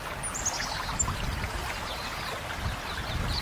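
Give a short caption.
Shallow running water trickling over rocks.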